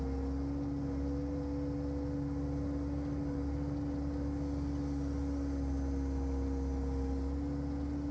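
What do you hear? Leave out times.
Case 450 skid steer's four-cylinder diesel engine running loudly under the operator as the machine drives.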